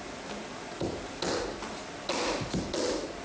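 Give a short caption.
Bharatanatyam dancer's feet stamping on a wooden floor during an Alarippu adavu.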